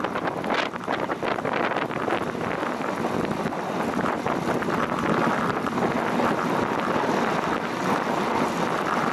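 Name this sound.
wind noise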